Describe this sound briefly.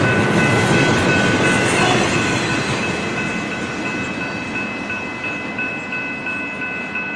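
Double-stack intermodal freight cars rolling past at speed: a steady rumble of steel wheels on rail.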